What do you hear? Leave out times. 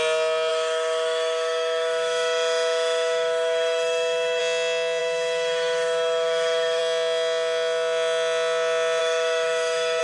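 Federal Signal Model 7T outdoor warning siren sounding the steady Alert signal: a loud, unwavering two-note chord held at full pitch, as used for siren tests and tornado warnings.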